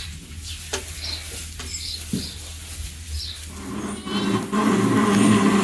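Small birds chirping softly and repeatedly in a barn over a low steady hum. About four seconds in, a louder steady mechanical hum starts up and carries on.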